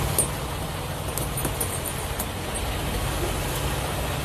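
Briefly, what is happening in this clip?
Semi truck's diesel engine idling.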